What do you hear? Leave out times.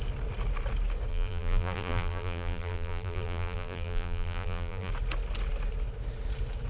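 Bicycle ridden along a rough gravel track: a steady, loud low rumble with many small clicks and rattles throughout.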